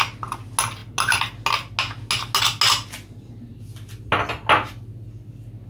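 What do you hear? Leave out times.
Metal spoon clinking and tapping against a bowl while cornflour is spooned in.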